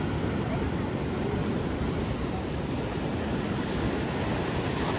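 Steady rushing of wind and water, with wind buffeting the microphone.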